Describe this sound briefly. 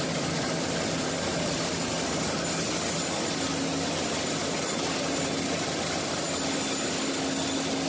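Mainali RB-1 automatic band saw running, its motor and conveyor giving a steady hum and whir while frozen blocks are fed to the blade.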